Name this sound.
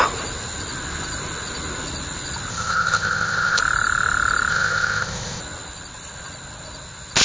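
frogs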